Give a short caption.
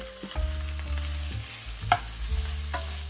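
Raw shrimp sizzling in a hot nonstick frying pan as a wooden spatula stirs them, with frequent sharp clicks and taps of spatula and shrimp against the pan over a steady sizzle.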